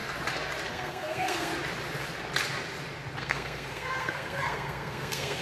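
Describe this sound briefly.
Ice hockey arena game sound: distant, unclear voices of players and spectators calling out, with scattered sharp knocks and clacks of sticks and puck against the ice and boards. A steady low hum runs underneath.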